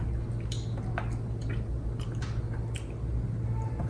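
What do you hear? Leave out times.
Close-up eating sounds: chewing of noodles, with scattered sharp clicks of chopsticks against a bowl, over a steady low hum.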